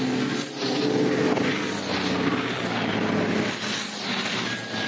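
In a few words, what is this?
motorcycle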